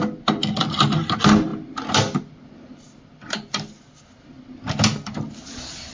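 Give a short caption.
Mechanical clicks and clacks of an Akai CS-732D cassette deck being handled: the eject button and cassette door, a cassette pulled out and another pushed in, the door clacked shut.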